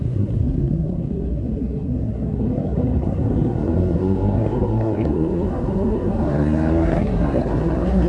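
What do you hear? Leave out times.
Kawasaki Ninja 250 FI parallel-twin engine accelerating.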